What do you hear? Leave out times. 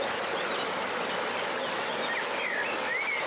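Shallow river flowing and rippling steadily over stones and driftwood.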